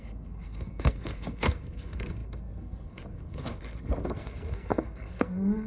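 Light clicks, taps and rustles of a snack box and its paper packaging being handled. A short murmured voice falls in pitch near the end.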